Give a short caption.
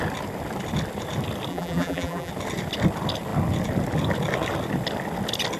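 Mountain bike rolling over a rough dirt and stone track: a steady tyre rumble with scattered clicks and rattles, and wind buffeting the microphone.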